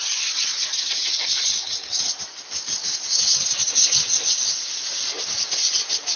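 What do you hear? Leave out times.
MIG welding arc crackling and hissing as a bead is laid on the steel of an Eaton truck rear axle housing.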